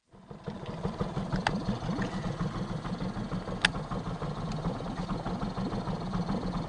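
Small boat engine running steadily at low revs, with a low, even pulsing hum, after a brief dropout at the very start. A single sharp click comes about three and a half seconds in.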